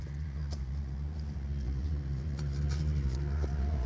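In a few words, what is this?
passing vehicle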